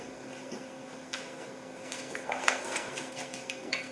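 Short crackles and clicks of tortilla chips being picked from a bowl and handled beside a plate, a few scattered through, the busiest stretch a little past the middle. Under them runs a steady low hum.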